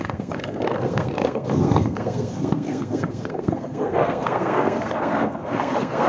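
Wind buffeting the microphone of a camera held by a passenger on a moving motorbike, an uneven rushing and fluttering with the bike's road noise underneath.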